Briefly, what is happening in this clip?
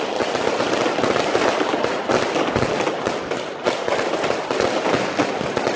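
Four consumer fireworks cakes (NET1 batteries) firing at once: a dense, continuous barrage of shots and bursting aerial shells, the bangs and crackle overlapping without a break.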